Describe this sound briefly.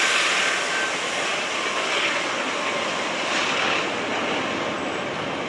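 Two BNSF diesel locomotives at the rear of a covered-hopper freight train passing close by.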